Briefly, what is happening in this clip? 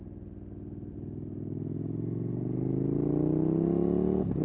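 KTM 1290 Super Adventure S V-twin engine with a Wings aftermarket exhaust, on and off the throttle. Its pitch climbs, sags.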